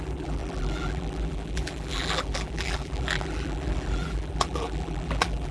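A knife working a poached egg out of a metal poached-egg cup: faint scraping and a few light clicks, over a low steady hum.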